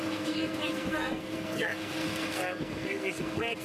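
Wind buffeting the microphone in an exposed field: a continuous rough rumble with a steady droning hum under it, broken by bits of quiet talk.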